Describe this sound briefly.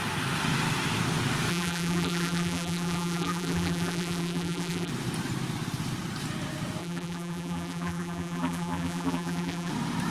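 Steady low outdoor rumble with no distinct events, of the kind left by distant traffic or wind on the microphone.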